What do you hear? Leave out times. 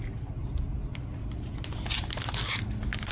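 Plastic packaging crinkling and crackling in irregular bursts as someone struggles to get a sealed bag open.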